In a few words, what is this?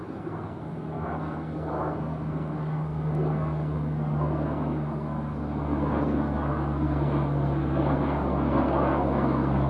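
airplane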